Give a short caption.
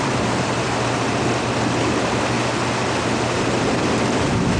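Thunderstorm: steady rain falling.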